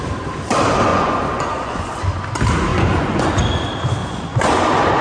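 Badminton racquets striking the shuttlecock during a doubles rally: two loud hits about four seconds apart, with lighter taps and footsteps between, echoing around a large sports hall.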